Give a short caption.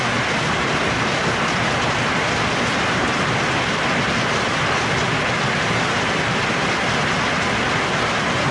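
Heavy hail mixed with rain pouring down steadily on trees and the ground: a dense, even hiss of countless small impacts that does not let up.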